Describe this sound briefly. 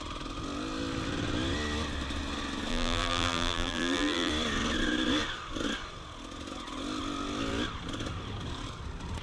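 Enduro dirt bike engine revving up and down with the throttle over rough ground, with occasional knocks and clatter from the bike.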